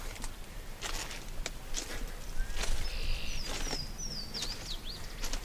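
A small songbird singing a run of short, high whistled notes that slide downward, starting about halfway through. Under it are irregular footsteps and a steady low rumble of wind on the microphone.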